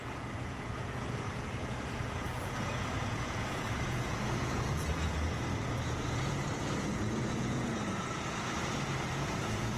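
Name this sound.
truck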